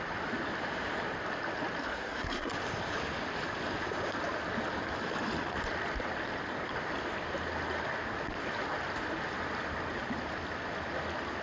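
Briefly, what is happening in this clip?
A steady rushing noise with a few faint clicks and rustles.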